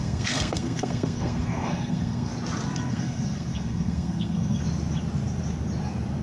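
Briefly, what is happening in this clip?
A few light knocks and rustles from an oil filter and cardboard being handled on a table, over a steady low hum.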